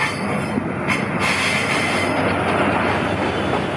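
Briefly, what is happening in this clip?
JR Freight DF200 diesel-electric locomotive passing close by.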